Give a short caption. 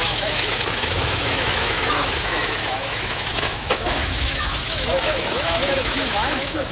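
Fireground noise.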